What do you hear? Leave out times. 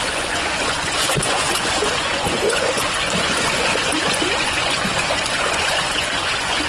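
Small rocky stream trickling and running steadily.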